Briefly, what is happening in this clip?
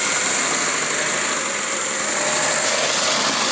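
Mitsubishi 3.5-litre 24-valve V6 engine running at idle on its first start in two years, with the rough idle of a long-stored engine.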